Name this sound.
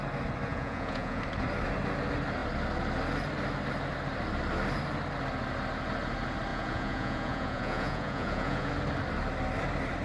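tractor engine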